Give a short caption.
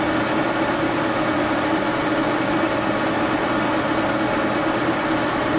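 Old vertical milling machine running steadily with its cutter drilling into a T-slot nut held in the vise, a dense mechanical din with a steady hum.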